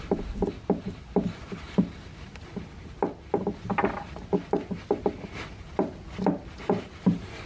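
Gloved fingers handling a GM 3.5L oil filter adapter while pressing a new gasket onto its face: irregular light taps and clicks, a few a second.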